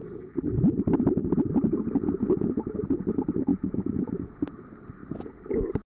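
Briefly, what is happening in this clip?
Underwater sound beside a scuba diver: a dense, low bubbling rumble with crackles, typical of exhaled air bubbling past the camera.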